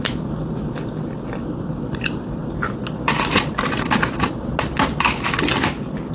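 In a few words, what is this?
chewing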